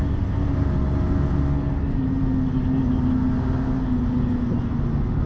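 Motorcycle engine running at cruising speed inside a road tunnel, under a heavy rumble of wind and road noise. Its steady drone eases slightly lower in pitch as the bike slows, then fades near the end.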